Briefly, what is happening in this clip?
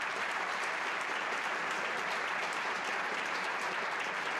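Large audience applauding: dense, steady clapping that breaks out suddenly and keeps on at full strength.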